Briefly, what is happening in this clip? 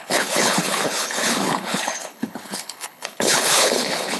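Camping gear being stuffed back into a backpack: fabric rustling and scraping, with a few knocks as items go in.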